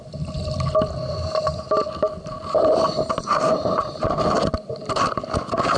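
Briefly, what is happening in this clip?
Underwater handling noise.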